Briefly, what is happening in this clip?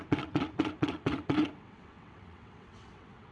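Dirty water sloshing back and forth in the plastic collection tank of a Krisbow wet-and-dry vacuum cleaner.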